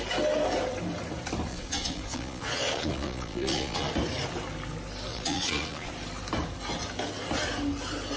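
Metal spoon stirring chicken in a large aluminium pot, with irregular scrapes and clinks of metal on metal over a low sizzle as the chicken fries in its masala.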